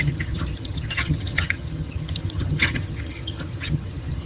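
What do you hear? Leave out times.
Crunchy yellow foam dough (floam) squeezed and pulled apart by hand, a dense crackling and clicking of its tiny foam beads with a few sharper ticks.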